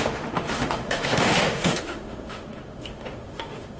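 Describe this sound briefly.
Tortilla chips being eaten with guacamole: scattered light crunches and clicks.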